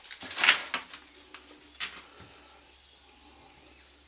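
A brief loud rustling flutter about half a second in, as a black redstart fledgling is handled, with a sharp click near two seconds. Throughout, a short high chirp repeats steadily a little over twice a second.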